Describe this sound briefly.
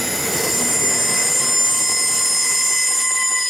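Intermodal freight cars rolling past on steel wheels, a loud steady rumble with wheels squealing in high, steady tones at several pitches.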